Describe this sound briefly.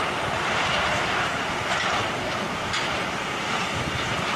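New Holland T7.210 tractor running steadily as it pulls a Massey Ferguson small square baler working in hay, heard from a distance.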